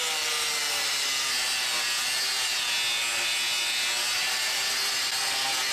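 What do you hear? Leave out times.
Electric angle grinder with a flap disc grinding through a stripped steel bolt and nut on a tractor's battery cradle. It starts suddenly and runs continuously, the motor's whine sagging and recovering in pitch as the disc bites into the metal.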